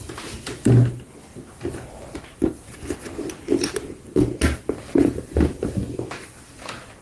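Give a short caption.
Handling noise from a small plastic night lamp being turned over and having a charging cable plugged into its base: irregular soft knocks, taps and clicks against the table.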